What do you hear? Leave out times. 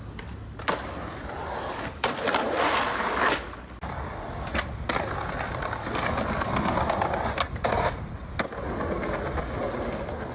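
Skateboard wheels rolling over rough concrete and paving, with sharp clacks of the board striking the ground now and then.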